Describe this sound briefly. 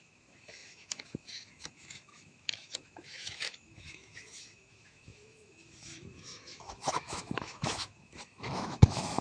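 Paper and cardstock rustling and scraping as a handmade greeting card's folded flaps are handled, opened and folded back, in faint, irregular bursts with a few small clicks.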